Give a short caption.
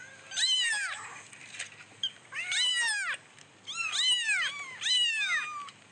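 Several young kittens mewing over and over.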